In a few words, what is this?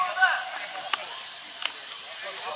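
voices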